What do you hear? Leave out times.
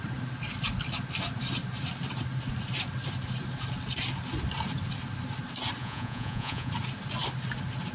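Calf eating barley from a metal creep-feeder trough: faint, irregular crunching and clicking of grain being chewed and nosed against the metal.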